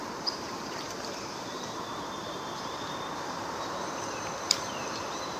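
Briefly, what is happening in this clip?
Steady riverside outdoor background noise with faint bird calls, including a few low cooing notes, and a handful of short sharp clicks.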